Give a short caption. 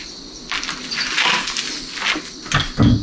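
Steel plate and steel hold-down clamps being set up on a mini milling machine's table: irregular metallic clinks, knocks and scrapes as the metal is handled, over a faint steady high-pitched hiss.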